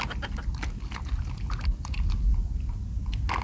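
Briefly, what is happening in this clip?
Shallow seawater sloshing and splashing irregularly, as from wading and handling fish in the water.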